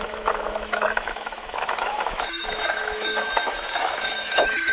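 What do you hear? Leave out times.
A child's small bicycle on training wheels rolling over rough asphalt: a steady rolling noise with many small clicks.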